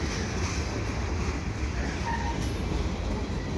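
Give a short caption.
Freight cars of a CN mixed merchandise train rolling past on steel wheels: a steady rumble of wheels on rail.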